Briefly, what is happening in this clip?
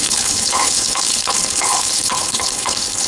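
Hamburg steak patties sizzling in olive oil in a frying pan, a steady hiss with frequent small crackling pops from the oil.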